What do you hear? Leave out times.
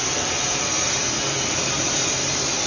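Carpathian SM 110 band sawmill, driven by an 11 kW electric motor, running with its band blade cutting through a squared log. The noise is steady and loud, with a strong high-pitched hiss.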